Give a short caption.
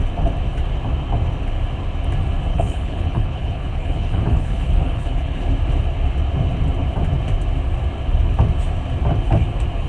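Passenger train running, heard from inside the carriage: a steady low rumble.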